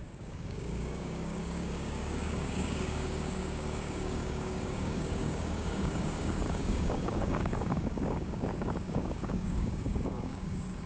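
Motorcycle engine running steadily while riding, with wind rumbling on the microphone, gustier in the second half.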